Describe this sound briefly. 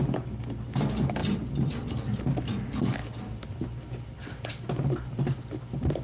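Green homemade slime being poked, pressed and squished by hand against a wooden tabletop: many small irregular wet clicks, pops and squelches.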